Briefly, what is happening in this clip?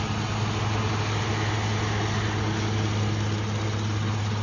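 Airbus H215 Super Puma helicopter taxiing on the runway: the twin turboshaft engines whine high over the steady sound of the turning rotors and a strong low hum.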